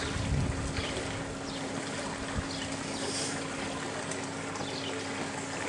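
Swimming-pool water trickling and splashing steadily, over a constant low hum.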